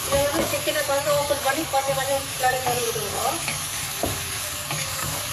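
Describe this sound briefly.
Diced chicken and peppers sizzling in a saucepan while a wooden spatula stirs and scrapes them, with sharp knocks of the spatula against the pan.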